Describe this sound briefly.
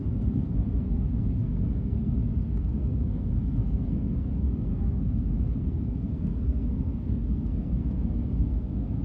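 Airliner cabin noise heard from a window seat on the approach to land: a steady low roar of engines and airflow.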